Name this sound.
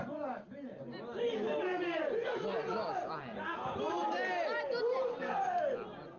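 crowd chatter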